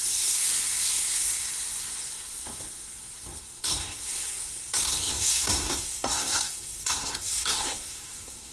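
Sizzling in a hot wok just after water is poured in, the hiss swelling and then slowly dying away. From about three and a half seconds in, a metal spatula scrapes and knocks against the wok as the chicken in its sauce is stirred.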